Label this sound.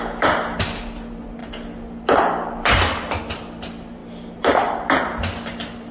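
table tennis ball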